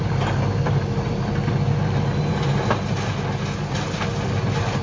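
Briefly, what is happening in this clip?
Hitachi EX200 excavator's diesel engine running steadily under load, with a high hydraulic whine that rises and falls as the boom and arm work. Several sharp knocks and clanks sound through it.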